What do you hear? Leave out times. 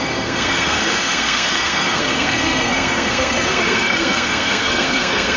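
Shinano Railway 169 series electric multiple unit creeping along the platform at low speed, its wheels squealing.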